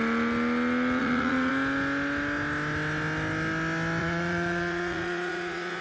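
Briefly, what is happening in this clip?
Porsche Boxster race car's engine on a chassis dynamometer during a dyno run.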